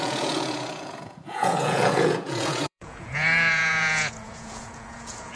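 Two long, harsh calls from a large animal, then, after a cut, a sheep bleating once.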